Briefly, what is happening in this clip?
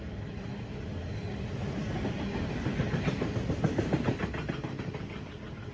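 Grain hopper wagons of a freight train rolling past: a steady rumble of steel wheels on rail.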